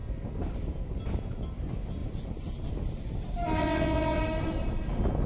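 Locomotive horn sounding one held note of about a second, roughly three and a half seconds in, over the steady rumble and wind noise of the train moving off.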